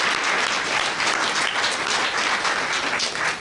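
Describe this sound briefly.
Large audience applauding loudly.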